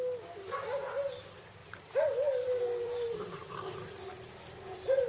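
Hungarian Vizsla puppy whining: a couple of short whines about half a second in, then a long whine that slowly falls in pitch, and another long whine starting near the end.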